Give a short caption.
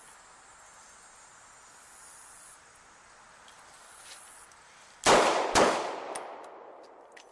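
Smith & Wesson M&P 360 revolver firing the failure drill: two quick shots.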